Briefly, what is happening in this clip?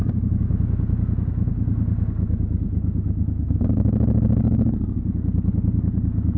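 Triumph Scrambler motorcycle engine running at low speed in slow traffic, recorded raw from the rider's position. Its note rises and falls several times with throttle and gear changes.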